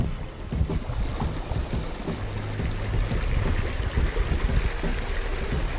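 Shallow creek water running over rocks, a steady rushing hiss, with a heavy, uneven low rumble underneath.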